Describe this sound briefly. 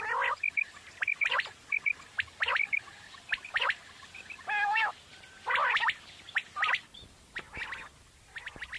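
Quails calling.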